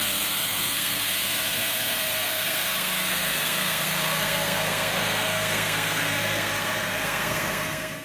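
Valtra N142D tractor engine running steadily while its front-mounted rotary broom spins against the asphalt, brushing grit with a continuous hiss; the sound fades out near the end.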